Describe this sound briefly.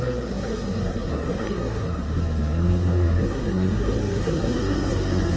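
Small hatchback car's engine running as it drives up a rough dirt road toward the listener, its low pitch rising and falling with the throttle.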